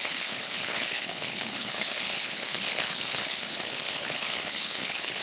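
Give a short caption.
Stick-welding arc of a 6011 electrode running on 60 Hz AC from a Miller Dynasty.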